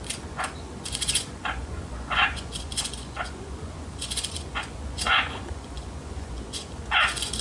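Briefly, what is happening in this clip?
Parakeet giving short, scattered chirps, about half a dozen, with sharp metallic clicks and jingles in between.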